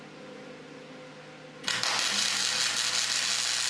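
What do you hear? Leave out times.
Wire-feed MIG welder tacking steel: a steady hum.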